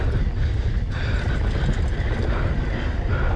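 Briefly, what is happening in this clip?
Mountain bike descending a loose dirt trail at race speed, heard from a camera on the bike or rider: continuous rushing wind on the microphone mixed with tyre roar on the dirt and the rattle of chain and frame over rough ground.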